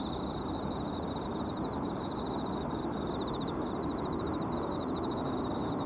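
Insects singing in the grass, a high, rapidly pulsing chirp in runs with short breaks, over a steady low rush of background noise.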